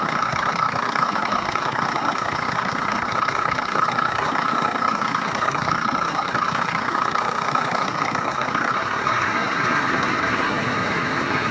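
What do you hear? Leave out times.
Scania DC11 11-litre straight-six diesel engine running steadily at idle, with a constant high whine over the engine note.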